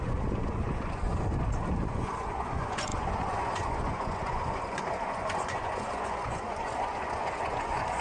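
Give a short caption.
Pedal-powered rail bike rolling along old railway track, its steel wheels making a steady rumble.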